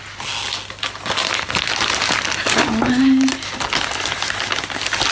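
Crinkling and rustling of packaging being handled as a stitching project is put away, with a short hummed "mm" about two and a half seconds in.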